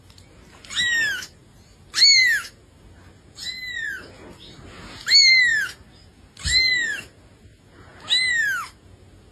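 A young kitten mewing repeatedly: about seven high-pitched mews, each rising then falling in pitch, roughly one every second and a half.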